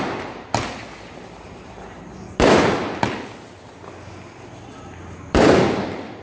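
Aerial fireworks going off: three loud bangs about three seconds apart, each fading out over about a second, with two fainter bangs in between.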